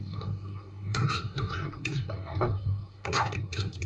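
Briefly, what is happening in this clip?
Metal fork clicking and clinking against a glass jar of pickled lemons and a ceramic plate.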